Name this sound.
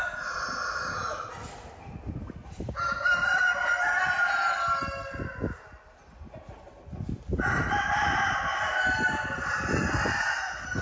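rooster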